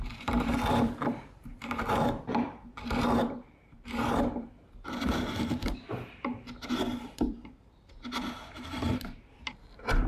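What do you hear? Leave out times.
Hand gouge scooping wood out of the hollow of a wooden measuring cup.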